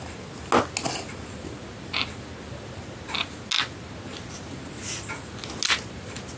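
Plastic LEGO pieces clicking and tapping as they are handled and pressed together: three sharp clicks about half a second in, around three and a half seconds in and near the end, with a couple of fainter ones between.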